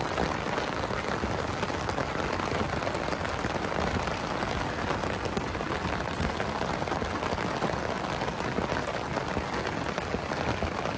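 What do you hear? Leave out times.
Steady rain falling onto the wet shell of a roof-top tent, a constant hiss with scattered drop ticks.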